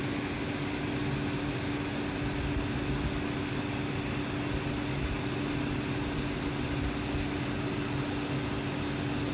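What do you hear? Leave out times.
Steady mechanical hum with a few fixed low tones over an even hiss, the unchanging noise of a machine such as a fan running in the room.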